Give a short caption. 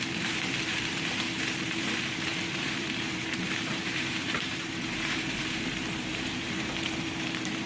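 Brussels sprouts sizzling in hot oil in a frying pan while being stirred with a spatula.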